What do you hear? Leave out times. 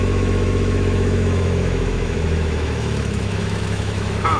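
Kubota utility vehicle's engine running steadily under load as it pulls on a winch cable to drag a hung-up tree, its pitch shifting a few times.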